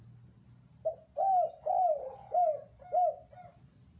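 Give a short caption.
Spotted dove (tekukur) cooing.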